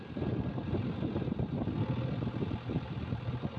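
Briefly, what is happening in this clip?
JCB backhoe loader's diesel engine running steadily, swelling in repeated surges as the hydraulic digging arm works under load. Scattered knocks and scrapes from the bucket dragging soil.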